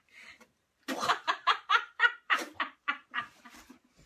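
Hard laughter, a quick run of loud ha-ha bursts starting about half a second in and lasting a few seconds.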